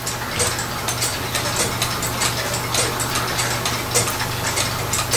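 Cuckoo clock movement ticking faintly with a quick, steady run of ticks as its pendulum swings. Sitting level, the clock is out of beat and does not tick evenly, because the crutch wire behind the pendulum is bent.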